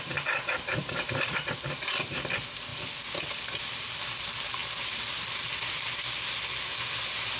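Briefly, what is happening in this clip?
Grated garlic sizzling as it fries in vegetable oil in a pot.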